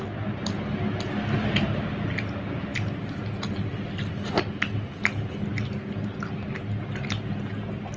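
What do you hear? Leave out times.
Close-up eating sounds of fish curry and rice eaten by hand: wet chewing, lip smacking and squishing of gravy-soaked rice, with many small clicks throughout, over a steady low hum.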